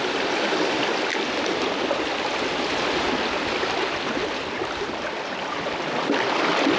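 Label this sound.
water current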